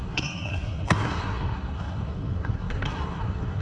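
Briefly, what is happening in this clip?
Badminton rally: several sharp clicks of rackets striking the shuttlecock.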